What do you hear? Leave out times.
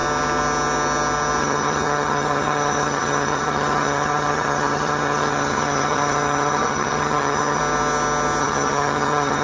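8018LCD 450 W hot air soldering gun running, its fan giving a steady hum made of several whining tones.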